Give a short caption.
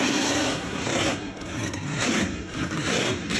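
Monster truck engines revving hard and repeatedly, the pitch rising and falling with each burst of throttle.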